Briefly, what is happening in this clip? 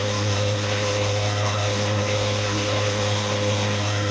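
Outboard motor running steadily at speed, an unbroken engine drone, over the rush of the boat's churning wake.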